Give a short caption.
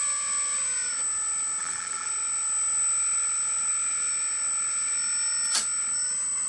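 Small electric hydraulic pump of a scale RC truck whining steadily while a telescopic cylinder lifts and lowers the tipping frame.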